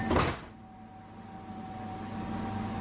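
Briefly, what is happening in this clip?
Interior running noise of a Pesa 120Na Swing tram.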